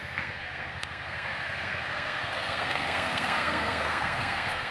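A car driving past, its tyre and engine noise growing louder to a peak about three and a half seconds in and then fading as it goes by.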